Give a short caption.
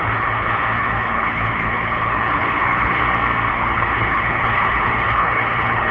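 Steady, muffled drone of a paramotor's engine and propeller mixed with wind rush on the microphone.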